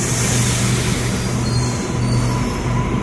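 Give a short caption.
Electric passenger train at a station platform, its motors and equipment giving a steady low hum.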